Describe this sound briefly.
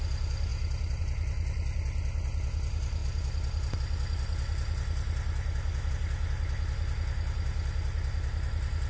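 Engine idling steadily: a low rumble with a fast, even pulse, and a faint steady high whine above it.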